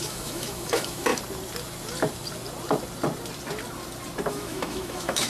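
Hand fish scaler scraping the scales off a parrotfish under running water: a series of sharp, irregular scraping strokes over the steady hiss of water from a hose.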